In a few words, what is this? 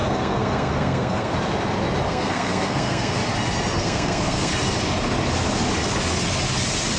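roller coaster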